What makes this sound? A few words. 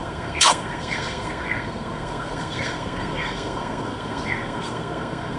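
bird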